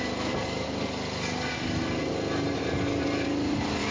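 A small engine hums steadily in the background and grows slightly louder. Over it come a few faint knocks as a car's driver door is handled and opened.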